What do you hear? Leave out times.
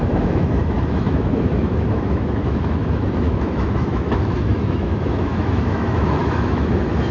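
Freight cars of a long freight train rolling past close by: a steady rolling noise with the clack of steel wheels over the rails.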